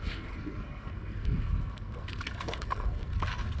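Wind rumbling on the microphone over shallow water, with a short run of sharp clicks in the second half.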